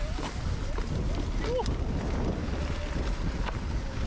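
Wind buffeting the helmet-mounted camera's microphone as a steady low rumble, with scattered clicks and knocks from the mountain bike rolling over a rocky trail.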